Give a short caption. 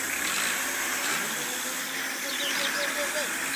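A motorized miniature model tractor runs steadily as it pulls a loaded trailer through mud.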